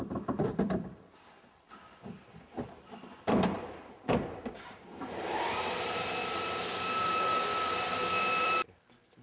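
Rustle and bumps of a car door trim panel being handled against the door, then two sharp knocks under a second apart as the panel is tapped onto the door. Then a steady machine whine rises in, runs for about three and a half seconds and cuts off suddenly.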